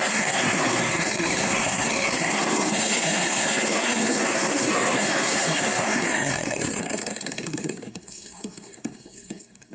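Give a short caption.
Electric hand mixer running steadily, its beaters whipping cream with cocoa powder in a bowl.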